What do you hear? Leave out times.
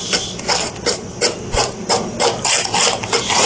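A hand is stirring wheat flour into a milk-and-sugar batter in a steel bowl, working out the lumps.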